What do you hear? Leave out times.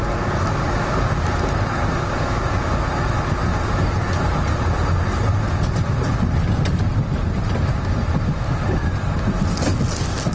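Toronto subway train running along the track, heard from inside the front car: a steady low rumble of wheels on rails.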